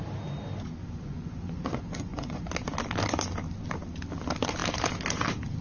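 Irregular crinkling and rustling with small crackling clicks, starting about one and a half seconds in, with one sharper click near the end.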